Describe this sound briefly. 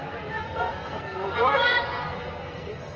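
Softball infield practice: distant shouts and chatter from players, with scattered sharp pops and cracks of bat on ball and ball into glove, over a steady low hum.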